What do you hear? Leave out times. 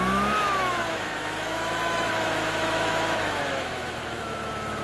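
Onan B-series two-cylinder air-cooled engine running.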